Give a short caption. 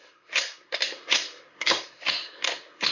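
Sharp metallic clicks and clacks from the mechanism of a 20-gauge pump-action shotgun as it is worked by hand.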